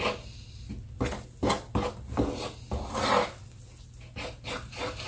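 A spoon scraping and stirring thick bsisa paste in a wooden bowl: a series of irregular rubbing strokes.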